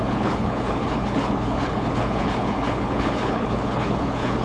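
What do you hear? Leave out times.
Steady mechanical hum with a low rumble, even throughout.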